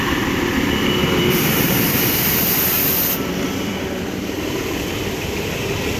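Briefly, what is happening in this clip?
Sri Lanka Railways M4-class diesel locomotive approaching under power, its engine steadily growing louder and loudest as it passes.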